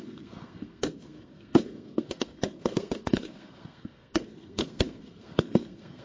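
Irregular gunfire from blank-firing small arms: single sharp shots spaced unevenly, with a quick cluster of shots about two and a half to three and a half seconds in.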